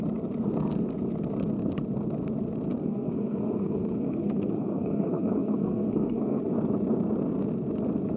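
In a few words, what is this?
road noise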